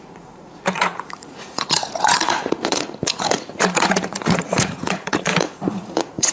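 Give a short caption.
Close-up biting and chewing of hard frozen chocolate sweets: sharp cracks and crunches as pieces snap between the teeth, coming in irregular clusters.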